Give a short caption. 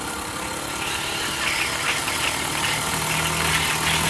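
Small Microcosm V-twin model steam engine running on steam from a handheld steam cleaner, with a steady steam hiss and rapid fine exhaust beats.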